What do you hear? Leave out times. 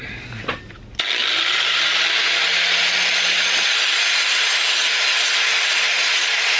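A few metal clanks at the bench vise as the lawn mower blade is clamped.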